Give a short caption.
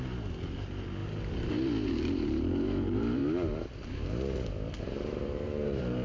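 Enduro dirt bike engines revving hard under load on a steep, rough forest climb. The pitch swings up and down again and again as the throttle is worked.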